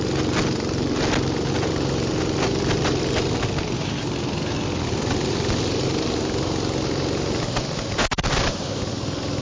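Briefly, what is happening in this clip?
Small go-kart engines running as karts drive round the track, their pitch rising and falling as they accelerate and pass, over a constant low rumble.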